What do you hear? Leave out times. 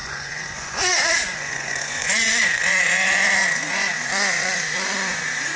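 Nitro RC monster truck's small two-stroke glow engine idling and revving in repeated short rising bursts as it is driven.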